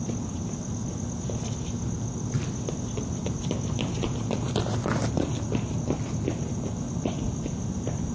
Footsteps Running buzzing light alley park calm night edlarez vsnr
calm night Running Footsteps with rubber shoes buzzing light alley at park edlarez vsnr
buzzing-light, Footsteps, rubber-shoes, light, night, buzzing, alley